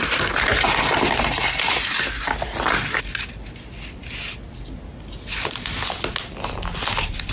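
Paper rustling and crinkling as journal pages, a translucent paper flap and a paper card are handled, in short scattered rubs and clicks. It goes quieter for a couple of seconds midway, then the rustling picks up again.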